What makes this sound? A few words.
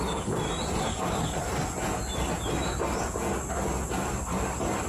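insects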